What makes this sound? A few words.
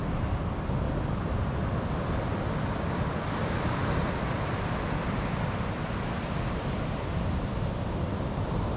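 ocean waves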